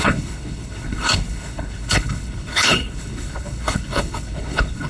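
Scattered knocks and clicks of metal suspension parts being handled as a Jeep JL's lower control arm is worked into place under a drop bracket. The loudest knock comes about three seconds in.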